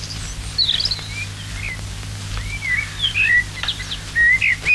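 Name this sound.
bird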